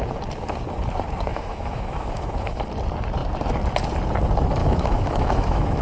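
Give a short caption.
Mountain bike rolling over a rough, rocky trail: steady tyre and rattle noise with many small knocks, and wind on the microphone.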